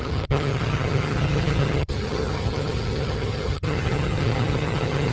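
Fishing boat's engine running with a steady hum, under a heavy low rumble of wind and sea that swells and fades. The sound drops out for an instant three times where short clips are cut together.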